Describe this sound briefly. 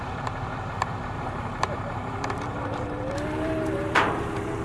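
A steady low motor hum with scattered sharp knocks.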